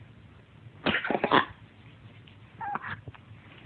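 Maine Coon kitten vocalizing at a dog in two short outbursts. The first and louder comes about half a second in and lasts under a second; a shorter one follows about two and a half seconds in.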